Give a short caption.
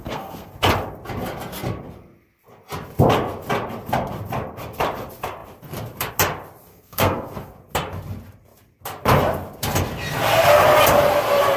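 Repeated knocks and scrapes as a wooden plug is worked out of a hole in a galvanized sheet-metal wall.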